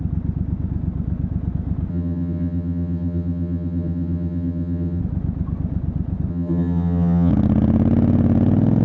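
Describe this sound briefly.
Triumph Scrambler 1200 parallel-twin engine heard from the rider's seat.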